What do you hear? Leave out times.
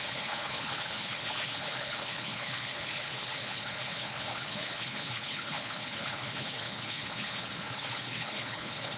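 Raw chicken pieces sizzling and frying in hot ghee in a steel karahi.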